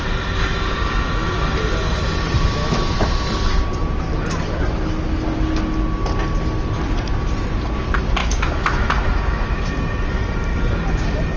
Marktplatz, Halle (Saale), Deutschland - market walk
walking over a small market at Marktplatz Halle, Monday morning
(Sony PCM D50, Primo EM172)